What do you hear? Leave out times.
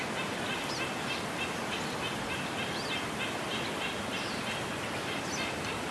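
Outdoor ambience.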